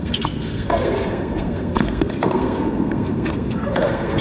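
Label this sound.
tennis ball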